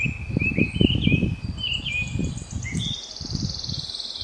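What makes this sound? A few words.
bird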